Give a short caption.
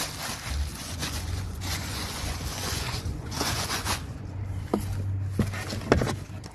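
Plastic wrapping crinkling and cardboard rustling as a pressure washer is pulled out of its box.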